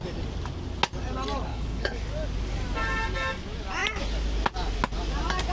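A butcher's cleaver chopping goat meat, about eight irregular sharp strikes. A vehicle horn honks once for about half a second, about two and a half seconds in, over street traffic rumble and background voices.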